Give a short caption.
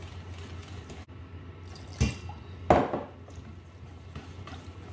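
A wire balloon whisk beating plain flour and water into a wet pancake batter in a stainless steel bowl, making continuous wet stirring and light scraping.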